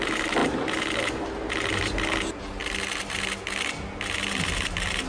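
Camera shutters firing in repeated short bursts of rapid clicking, several bursts one after another, as at a posed handshake. The bursts stop about five seconds in.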